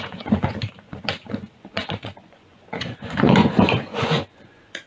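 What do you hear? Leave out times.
Irregular small clicks and scrapes of a screwdriver turning the screw of a hose clamp, tightening it down over a rubber joiner hose.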